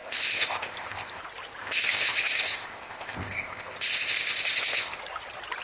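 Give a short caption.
Songbird calls for masteran training.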